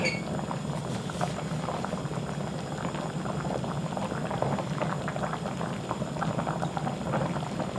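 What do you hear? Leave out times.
Beef-brisket broth with rice cakes bubbling at a boil in a pot on a portable gas stove.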